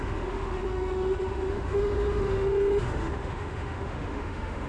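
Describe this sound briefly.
Diesel engines of a JCB 3DX backhoe loader and a tractor running steadily as the machines move, with a constant engine hum.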